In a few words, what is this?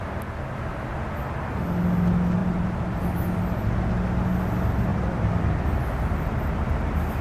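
road traffic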